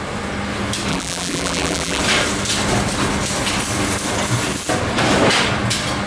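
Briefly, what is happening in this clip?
Sheet-steel motorcycle fuel tank knocking and clattering as it is handled at a spot-welding machine's copper electrode arms, with sharp metallic knocks scattered through and a steady low hum underneath.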